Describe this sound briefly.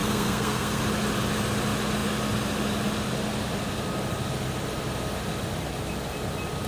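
A large engine runs steadily.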